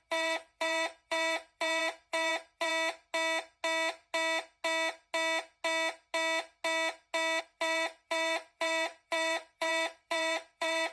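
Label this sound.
fire alarm horn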